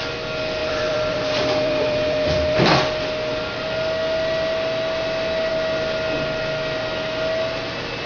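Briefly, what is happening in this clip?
A steady, even hum of one pitch.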